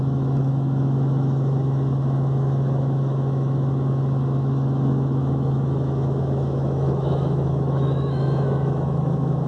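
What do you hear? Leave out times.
Helicopter engine and rotor running at takeoff power, heard from inside the cabin as a loud, steady drone with a strong low hum.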